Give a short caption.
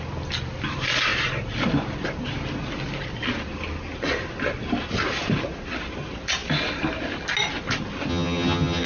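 Close-miked eating of fresh fruit: wet chewing and lip smacks with many sharp clicks, and a few louder, longer bursts of slurping and sucking at juicy orange and mango.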